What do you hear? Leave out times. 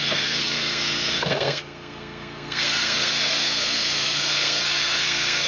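Cordless drill with a scrub brush attachment whirring as it agitates shampoo into car carpet and cloth seat upholstery.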